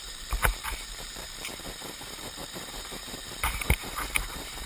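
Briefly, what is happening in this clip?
Wind and handling rumble on a helmet-mounted GoPro as the skier shifts around in deep snow, with a few sharp knocks of gear against the camera.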